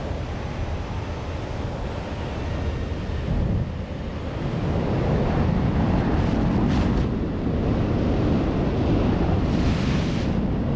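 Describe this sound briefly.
Rushing airflow buffeting a camera microphone during wingsuit flight.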